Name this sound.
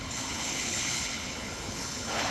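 factory machinery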